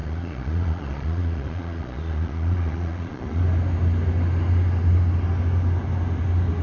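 Low, steady rumble of airport apron noise heard through terminal window glass, from taxiing aircraft and ground vehicles. It swells about halfway through and eases off near the end.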